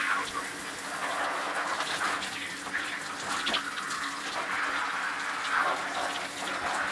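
Shower running, spraying water onto a person and the stall floor, with a few short knocks.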